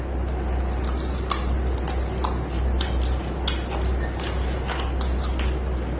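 Close-up eating sounds of rice and curry eaten by hand: wet chewing, lip smacks and sharp mouth clicks at irregular spacing, a few a second, with a steady low hum underneath.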